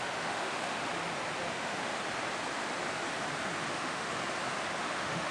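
Steady rushing of a mountain river running over rocks and boulders, an even hiss with no separate events.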